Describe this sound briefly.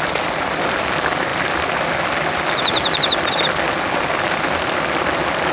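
Open wood fire crackling under a pan of gopchang jeongol (spicy beef-tripe stew) boiling with ramen noodles in it: a steady sizzling hiss dotted with sharp pops.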